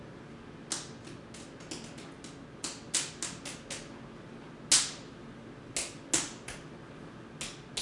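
An irregular series of sharp clicks and taps, close to twenty, starting about half a second in, with the loudest about halfway through, over a faint steady room hum.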